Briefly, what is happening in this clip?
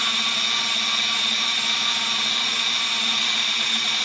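Handheld rotary tool with a small burr bit running at a steady high speed, a constant motor whine with grinding noise as it cuts side scoops into a diecast metal car body.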